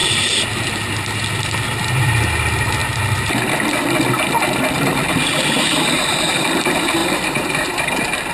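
Underwater ambience on a reef dive: a steady low hum that cuts off about three seconds in, over a constant fine crackle, with bubbly noise in the second half.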